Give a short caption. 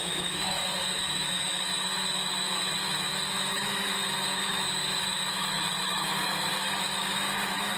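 Hexacopter's electric motors and propellers heard through its own onboard camera.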